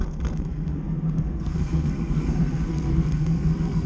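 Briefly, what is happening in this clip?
Wind rushing over a bicycle-mounted action camera's microphone while riding at race speed.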